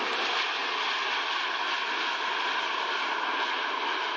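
Jet engines of a Boeing 737-800 airliner running loud and steady during its landing rollout on the runway: a dense, even rushing noise with a faint steady whine.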